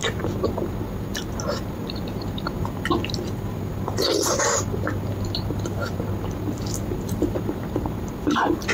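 A person chewing and biting soft cooked bottle gourd close to the microphone, with faint wet mouth clicks. There are two louder bursts of chewing, about four seconds in and near the end.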